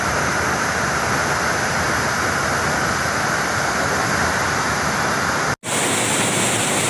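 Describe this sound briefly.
Waterfall pouring and splashing into a plunge pool: a steady rushing of water.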